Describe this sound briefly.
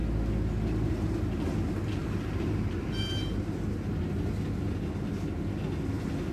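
Mercedes-Benz OH1621L city bus's rear-mounted OM-924 LA four-cylinder diesel running under way through its free-flow exhaust ('escape libre'), heard from inside the cabin, its low drone shifting as the bus pulls.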